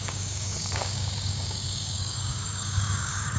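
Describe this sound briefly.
Steady, high-pitched chorus of insects in summer vegetation.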